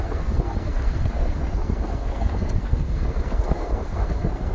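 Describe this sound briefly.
Steady wind buffeting the microphone of a camera on a fast-moving electric mountain bike, with the rumble of its tyres rolling on a gravel road.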